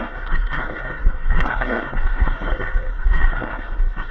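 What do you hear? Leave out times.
Seawater splashing and sloshing close to the microphone in irregular strokes, as someone wades and moves in shallow sea water.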